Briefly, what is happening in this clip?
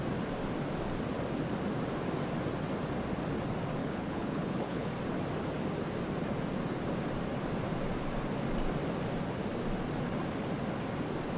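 A river rushing steadily: an even wash of flowing water with no change.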